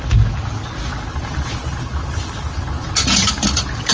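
Kitchen handling sounds: one heavy knock about a third of a second in, then a quick flurry of sharp clicks and clinks near the end, over a steady low hum.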